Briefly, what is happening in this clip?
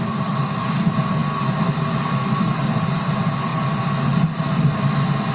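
JR 211 series electric train running: the steady whine of its outer-fan traction motors over a low, even rumble of wheels on track, the whine easing slightly lower in pitch.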